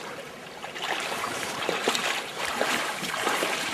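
Shallow river water running over a stony riffle, with light, irregular splashing starting about a second in.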